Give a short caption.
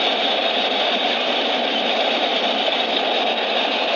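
Freight train cars rolling past on the rails: a steady rolling rumble in the thin, lo-fi live sound of old film.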